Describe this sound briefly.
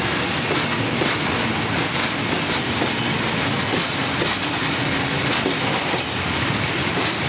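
Loaded freight train of Falls hopper wagons rolling past close by, the wheels clattering steadily over the rail joints.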